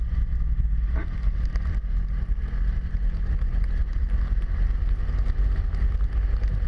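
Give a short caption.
Snowmobile engine running steadily while being ridden, with wind buffeting the microphone.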